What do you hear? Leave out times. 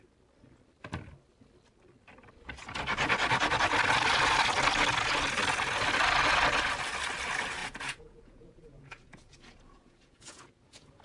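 A stone rubbed back and forth by hand on wet black wet-and-dry sandpaper: a gritty scraping in two long spells.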